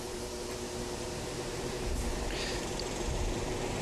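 Lasko 20-inch box fan running at its lowest speed, a steady electric-motor hum with the rush of its blades moving air. A brief low rumble comes about halfway through.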